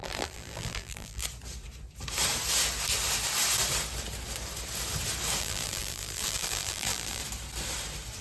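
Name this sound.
food wrapper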